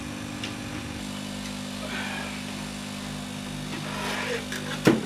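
Steady electrical hum from bench equipment, with handling noise from a laptop motherboard being moved on a wooden workbench and two sharp knocks near the end.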